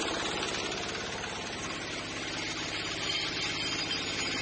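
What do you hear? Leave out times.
Small single-cylinder diesel engine running a mobile hollow concrete block making machine, with the machine's vibration underneath.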